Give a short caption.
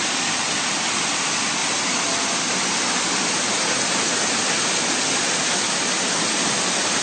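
Waterfall and rapids pouring over rock ledges: a steady, even rush of water.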